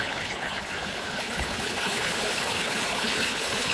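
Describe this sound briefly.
Small mountain stream flowing and splashing over rocks, a steady rush of water.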